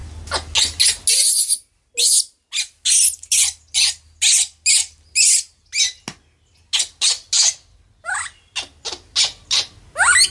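Baby monkey giving a quick series of short, high-pitched squeaking calls, two or three a second, some rising in pitch, with a brief pause past the middle.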